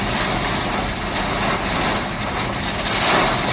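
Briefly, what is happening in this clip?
Steady rushing noise of storm wind and road noise from a vehicle driving on a highway, with a low rumble beneath it.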